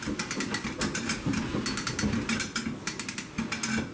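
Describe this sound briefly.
Hand chain hoist being worked to lift the head off a steam engine's intermediate pressure cylinder: a long run of rapid ratchet clicks and chain rattle.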